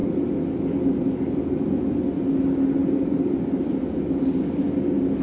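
Steady low machine hum with a held tone. Near the end there are a faint crunch or two of a lion chewing raw meat.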